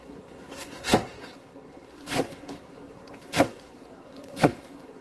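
A kitchen knife chops through a bunch of Malabar spinach onto a plastic cutting board, four separate chops a little over a second apart.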